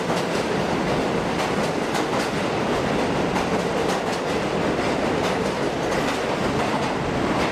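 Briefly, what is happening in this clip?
New York City subway train departing a station.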